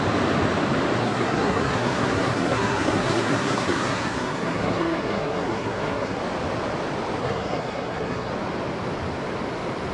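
Fast-flowing river with a strong current, rushing steadily.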